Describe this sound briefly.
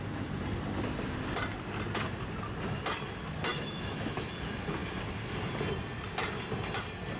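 Freight cars rolling past close by: steel wheels rumbling on the rails and clicking over the rail joints.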